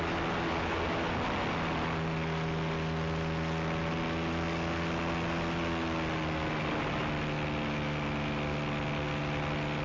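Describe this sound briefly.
A model airplane's motor and propeller run loud and steady, heard from the onboard camera.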